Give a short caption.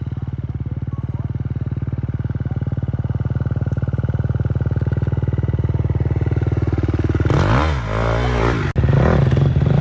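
A dirt bike engine running at a steady pitch, slowly growing louder.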